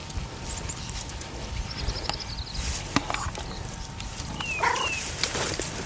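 A cat being stroked in dry grass: a faint low rumble, with light rustling and a couple of short, high, falling chirps about four and a half seconds in.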